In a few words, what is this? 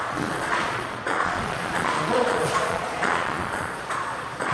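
table tennis ball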